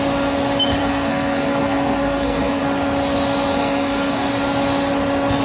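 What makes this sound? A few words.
machinery hum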